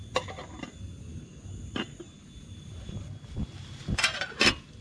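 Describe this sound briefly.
Camp cookware being handled: scattered light clicks and knocks.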